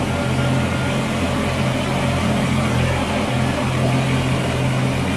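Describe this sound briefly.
Kubota BX compact tractor's three-cylinder diesel engine running steadily as the tractor moves slowly forward.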